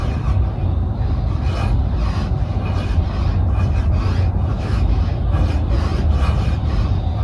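Rhythmic breathing of a man doing decline push-ups, a breath about every three-quarters of a second, over a steady low rumble.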